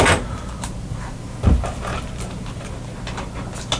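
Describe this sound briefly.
Objects handled on a desk.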